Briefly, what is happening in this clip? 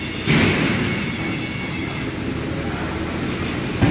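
CAT forklift running close by in a large metal hall: a steady low engine hum.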